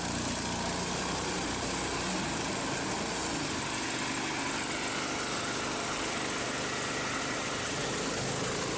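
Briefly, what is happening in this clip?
Small engine of an all-terrain vehicle running steadily as it works through deep snow, its pitch shifting up and down a little.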